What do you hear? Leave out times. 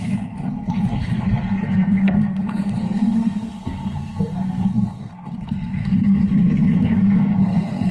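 Underwater sound through a dive camera's housing: a scuba diver breathing on a regulator.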